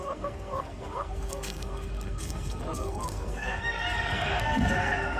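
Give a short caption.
Ayam Cemani chickens clucking in short, scattered calls.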